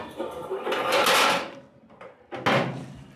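Glass casserole dish set onto the metal wire rack of a Bajaj Majesty countertop oven toaster grill and slid in, then the oven's hinged glass door swung shut. Three scraping and clattering sounds, the longest and loudest about halfway through.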